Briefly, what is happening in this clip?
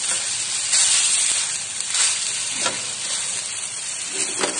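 Gram-flour (besan) tomato omelette sizzling in oil on a flat griddle pan.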